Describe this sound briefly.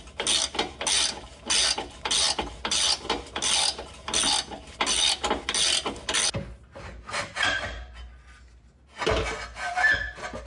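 Hand socket ratchet clicking in repeated quick strokes as fasteners are turned.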